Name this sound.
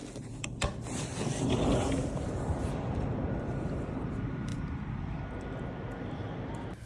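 traffic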